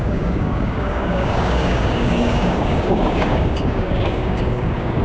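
Steady rush of street traffic and riding noise picked up by a GoPro on a fixed-gear bicycle moving through city streets.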